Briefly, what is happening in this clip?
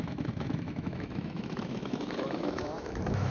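Street ambience with indistinct voices and traffic.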